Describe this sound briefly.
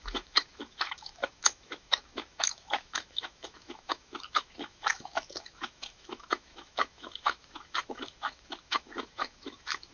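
Close-miked mouth chewing boiled land snail meat.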